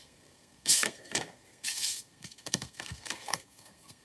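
A sheet of printed card being handled and moved: two short papery rustles, about one and two seconds in, then a few faint light taps.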